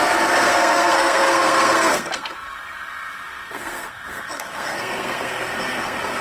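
Philips VR550 VHS deck's reel drive whirring with a steady whine as it winds the cassette at fast-forward/rewind speed, cutting off suddenly about two seconds in. A few mechanical clicks from the tape mechanism follow, then a quieter steady hum.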